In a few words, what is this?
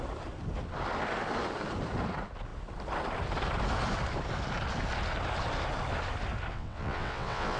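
skis on snow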